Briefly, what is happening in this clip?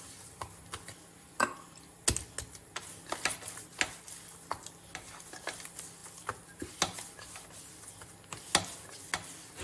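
Hand kneading pearl millet (bajra) flour dough in a steel bowl: irregular clicks and taps of fingers pressing and scraping the dough against the metal.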